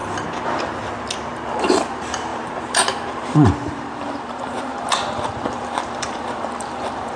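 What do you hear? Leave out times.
Fork and spoon clinking and tapping against a glass bowl as noodles are stirred and eaten, scattered single clicks over a steady low hum.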